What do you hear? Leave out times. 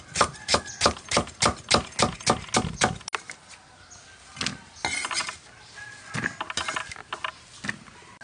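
Cleaver chopping vegetables, carrots among them, on a wooden chopping block.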